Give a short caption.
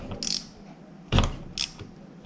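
Sandpaper rubbed rapidly back and forth over the rusty steel flywheel of a Honda XR70 engine to clean off the rust.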